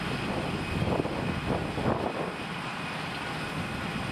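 Jet engines of taxiing airliners running at low power, a steady noise with a few brief swells in the first half.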